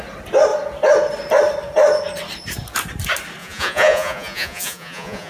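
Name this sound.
dog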